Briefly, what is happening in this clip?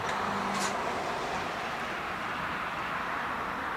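Boeing 777-300ER's GE90 jet engines heard from a distance as a steady rush while the airliner rolls along the runway for takeoff.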